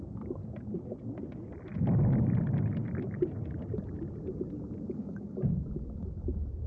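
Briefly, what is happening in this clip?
Muffled underwater rumbling with crackling bubbles as a sea mine on its anchor sinks through the water.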